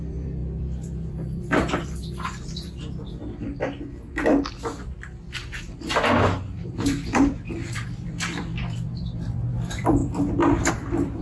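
Scattered light knocks and plastic rattles, one every second or two, as baby macaques scramble on a plastic stool and handle a plastic bottle, over a low steady hum; the loudest knocks come about six seconds in and near the end.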